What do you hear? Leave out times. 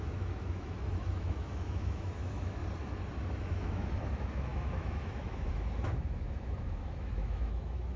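Heavy diesel earthmoving machinery running: a loud, steady low rumble.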